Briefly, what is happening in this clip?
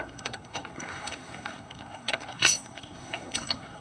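Small metal clicks and clinks of bolts, washers and a socket on an extension being handled and turned as frame-slider bolts are started by hand.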